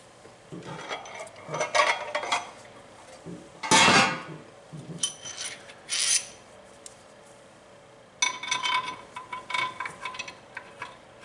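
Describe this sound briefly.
Metal tools and bracket parts clinking, knocking and scraping in a car's engine bay as a supercharger mounting plate is worked into place and bolted up, in irregular bursts.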